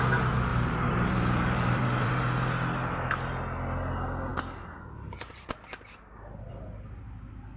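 A motor vehicle running past, loud at first and fading over the first four or five seconds, followed by a few sharp clicks at the workbench.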